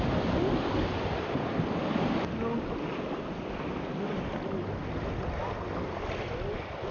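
River water rushing steadily, with wind buffeting the microphone.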